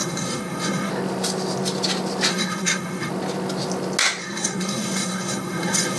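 Small taps and scrapes of hands handling the foam fuselage and canopy parts of a model plane, with one sharp click about three and a half seconds in, over a low steady hum.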